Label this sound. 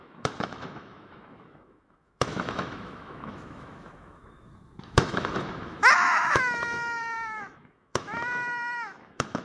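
fireworks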